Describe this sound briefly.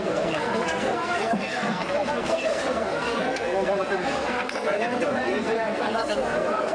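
Many people talking at once in a steady chatter of overlapping voices.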